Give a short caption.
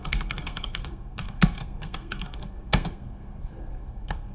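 Typing on a computer keyboard in bursts of rapid key clicks, with a few louder single clicks among them.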